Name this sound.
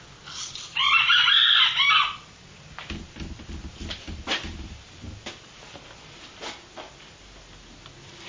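rooster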